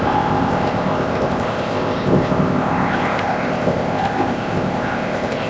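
A boat engine running steadily under a wash of wind and water noise. A low hum and a fainter higher tone come and go.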